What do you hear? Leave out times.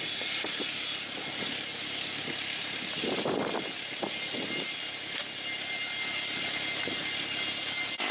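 Fokker 70's Rolls-Royce Tay turbofans whining with many high tones, growing louder as the jet rolls along the runway, heard from outside.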